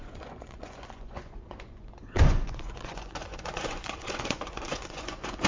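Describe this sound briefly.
A plastic microwave steam bag of corn crinkling as it is handled.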